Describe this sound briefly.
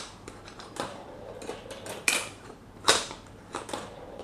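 Glass marbles on a Makeway plastic marble run: a string of sharp plastic clicks and clacks as marbles hit and trip the flip piece and drop into the funnel.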